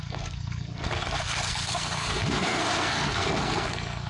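Shallow muddy pond water splashing and churning as people wade and grope through it by hand for fish, loudest about halfway through.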